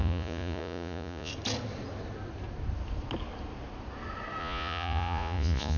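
Sharp cracks of arrows being shot, over a low outdoor rumble. The loudest comes about one and a half seconds in, a fainter one about three seconds in, and a quick double near the end.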